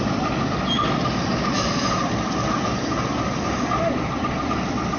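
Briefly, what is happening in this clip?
CC 201 diesel-electric locomotive's engine running steadily as the locomotive creeps slowly onto a turntable.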